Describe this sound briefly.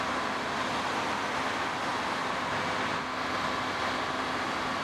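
Steady construction-site machinery noise: a Liebherr LB28 drilling rig's diesel engine running, mixed with road traffic.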